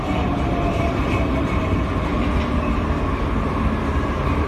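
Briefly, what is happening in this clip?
Metro train pulling into an underground station and slowing: steady rumble of wheels on rails, with a whine that falls in pitch as it brakes.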